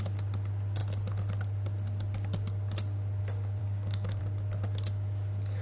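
Computer keyboard being typed on in irregular runs of keystrokes as a terminal command and a password are entered, over a steady low hum.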